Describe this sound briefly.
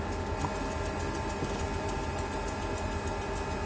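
Endodontic handpiece motor driving a NiTi file in an oscillating T-mode (90-degree back-and-forth motion at 100 rpm).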